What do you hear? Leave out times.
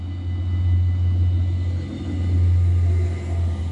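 Passenger train passing over an automatic half-barrier level crossing.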